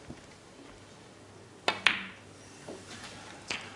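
Snooker shot: the cue tip strikes the cue ball with a sharp click about two seconds in, the balls meeting just after, and a fainter knock comes near the end as a red is potted.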